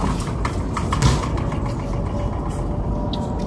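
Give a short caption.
Basketball bouncing on a concrete court in scattered single thuds at irregular intervals, with players' voices and shouts throughout.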